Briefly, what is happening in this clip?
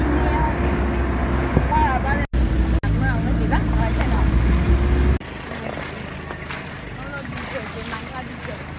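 A vehicle driving on a muddy dirt road, heard in several short clips cut one after another.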